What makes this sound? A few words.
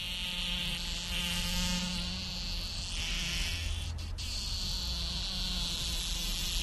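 fly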